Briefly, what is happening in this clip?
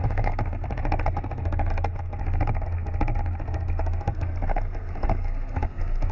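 Loud, rough rumble of a large underwater explosive charge detonating at sea in a ship shock trial. It sets in suddenly at the blast and stays loud with dense crackling throughout, over a steady low hum.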